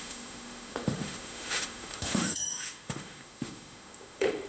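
Scattered clicks and clinks of small metal parts being handled: a diesel fuel injector, its copper sealing washers and a metal can of anti-seize. One clink, about two and a half seconds in, rings briefly.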